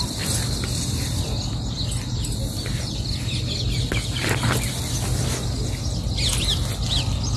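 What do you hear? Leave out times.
Birds chirping and calling in open farmland, over a faint steady high-pitched whine.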